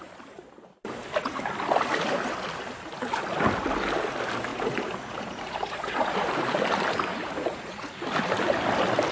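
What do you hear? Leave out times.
River water splashing and lapping, with a kayak paddle dipping in and out in irregular strokes.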